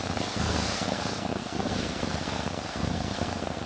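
Domestic cat purring, a soft, low rumble that rises and falls in waves.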